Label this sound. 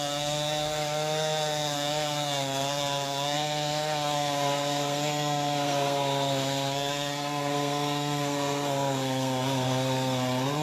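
chainsaw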